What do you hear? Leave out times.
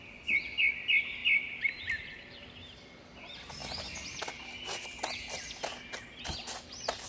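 Small birds chirping in repeated short bursts of high calls throughout.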